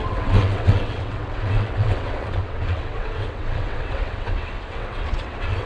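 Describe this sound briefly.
Cascade and Columbia River Railroad freight train rolling past, its wheels clicking over the rail joints over a steady low rumble.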